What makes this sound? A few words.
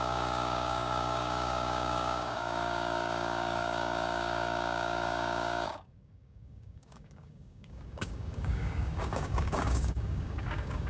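tire inflator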